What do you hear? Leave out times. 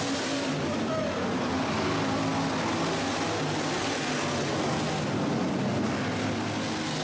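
Several hobby stock race cars running hard around a dirt oval, their engines continuous with pitch rising and falling as they go through the turns.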